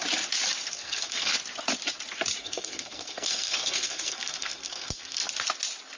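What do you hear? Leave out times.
Dry brush and dead twigs rustling and crackling in irregular bursts as branches are pulled out of a tangle of deadwood and gathered.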